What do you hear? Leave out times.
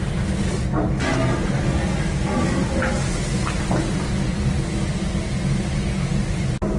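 Pork back ribs steaming and sizzling in a large stainless cooking kettle, with a steady low hum underneath and a few light scrapes of a wooden paddle stirring the meat.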